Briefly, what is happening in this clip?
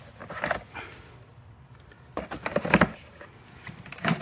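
Handling noise from nylon and canvas tool pouches on a rolling tool box.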